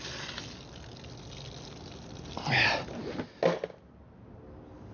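Water pouring out of a tipped plastic bucket and splashing onto the ground, with a sharp knock about three and a half seconds in.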